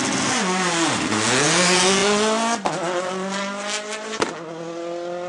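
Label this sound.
rally car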